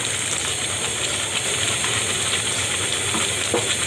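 Carrot firni (milk with grated carrot and ground rice) bubbling in a pan on a gas stove, a steady hiss with a couple of faint ticks near the end.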